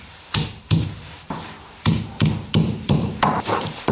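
Stone pestle (lohoro) pounding chutney ingredients on a flat Nepali grinding stone (silauto), stone knocking on stone. Three knocks, a short pause, then a steady run of about three knocks a second.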